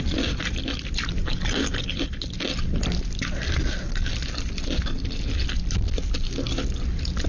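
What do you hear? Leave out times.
Close-miked eating sounds: chewing and mouth sounds, a dense, unbroken run of small clicks, smacks and crunches.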